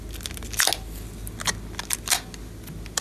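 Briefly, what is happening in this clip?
Thin clear plastic tray being handled and pressed.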